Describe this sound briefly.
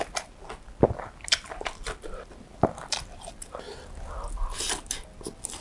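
Close-miked eating: irregular crunchy bites and wet chewing of fried chicken with rice, sambal and cucumber, eaten by hand.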